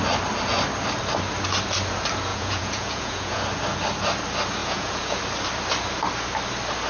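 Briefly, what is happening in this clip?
Shallow carving gouge pushed by hand through soft Alaskan yellow cedar to pare out the background: quiet scraping cuts with scattered small clicks at irregular moments.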